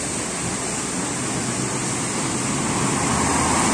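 A coach bus's engine running as it drives slowly through floodwater on a street, its wheels churning and splashing the water. The sound grows louder near the end as the bus passes close by.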